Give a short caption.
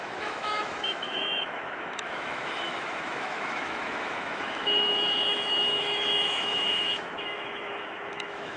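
A horn sounding.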